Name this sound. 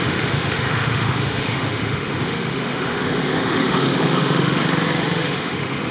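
traffic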